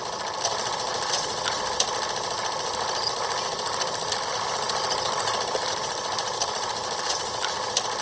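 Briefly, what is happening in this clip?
Film projector running with a steady mechanical whirr and clatter, over scattered crackling clicks from the old film.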